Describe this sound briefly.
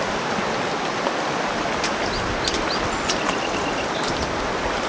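Rushing river rapids: a steady wash of fast-flowing water.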